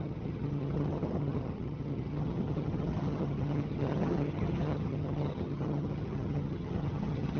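Wind buffeting the microphone of a camera on a moving motorcycle, with the Kawasaki ZZR-1200's engine and tyre noise on the wet road underneath.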